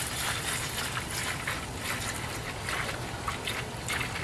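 Liquid concrete sealer being poured into a plastic pump sprayer's tank, a steady quiet trickle with a few brief splashes.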